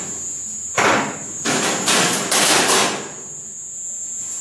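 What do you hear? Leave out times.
Hammer knocking on a steel kitchen wall cabinet while it is fitted to the wall.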